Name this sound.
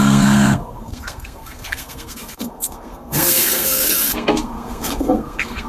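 soap dispenser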